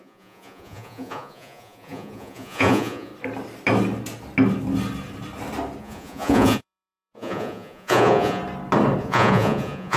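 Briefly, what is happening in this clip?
Metal hammer strikes on an old fan motor's metal housing as it is knocked apart.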